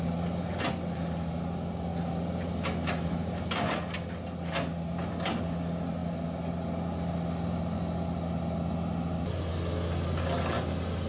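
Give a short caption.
Hitachi hydraulic excavator's diesel engine running steadily.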